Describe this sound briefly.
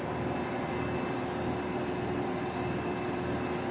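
A steady mechanical drone, with a constant low hum and a thin high whine that hold unchanged throughout.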